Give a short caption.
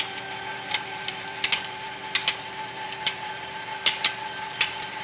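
Tee-bar roll forming machine running steadily.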